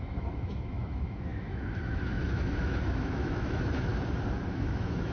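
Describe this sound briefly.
Adtranz-CAF electric multiple unit under way: steady rumble of the running train with a high electric whine from the traction equipment.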